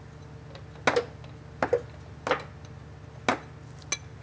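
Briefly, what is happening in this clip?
Metal hand tools clinking and tapping against metal fittings while transmission cooler lines are disconnected.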